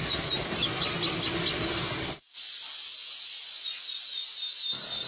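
A train running past close by, a dense rumbling rush of noise with a few faint high chirps over it, cut off abruptly about two seconds in. A steady high hiss follows, with some lower background noise returning near the end.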